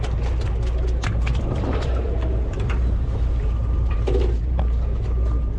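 Steady low rumble of a sportfishing boat's engine running, with scattered sharp clicks and knocks, thickest in the first two seconds and again about four seconds in.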